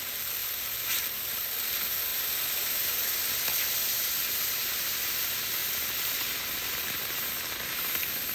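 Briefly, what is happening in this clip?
A hot cast copper cube set down on a block of ice, sizzling as the ice flashes to steam.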